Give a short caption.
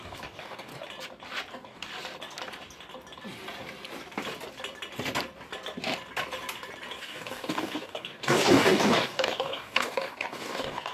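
Irregular clattering and scraping.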